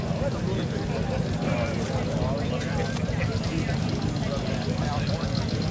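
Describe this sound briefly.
Background chatter of several people talking, over a steady low rumble.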